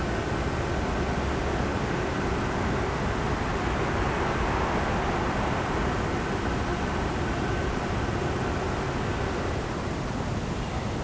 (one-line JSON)
{"title": "Ascolto il tuo cuore, città. I listen to your heart, city. Several chapters **SCROLL DOWN FOR ALL RECORDINGS** - Stille Nacht with howling wolves in the time of COVID19: soundscape.", "date": "2020-12-24 23:47:00", "description": "\"Stille Nacht with howling wolves in the time of COVID19\": soundscape.\nChapter CXLVIX of Ascolto il tuo cuore, città. I listen to your heart, city\nThursday December 24th 2020. Fixed position on an internal terrace at San Salvario district Turin, about six weeks of new restrictive disposition due to the epidemic of COVID19.\nStart at 11:47 p.m. end at 00:17 a.m. duration of recording 29’52”", "latitude": "45.06", "longitude": "7.69", "altitude": "245", "timezone": "Europe/Rome"}